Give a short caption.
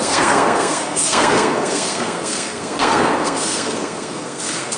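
Closed-die forging hammer striking red-hot steel table-knife blanks in its dies.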